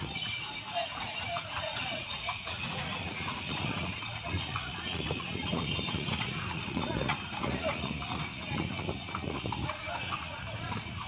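Several horses' hooves clip-clopping at a walk on a stone-paved street, many irregular strikes overlapping, with people talking around them.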